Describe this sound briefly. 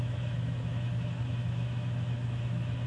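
Imation SuperDisk LS-120 drive spinning and reading a freshly inserted LS-120 disk: a steady whirring hum.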